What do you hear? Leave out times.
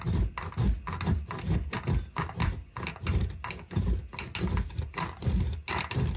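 A block of hard Grana Padano cheese grated by hand on a stainless-steel grater set in a wooden holder: quick back-and-forth rasping strokes with low thuds of the wooden base on the counter.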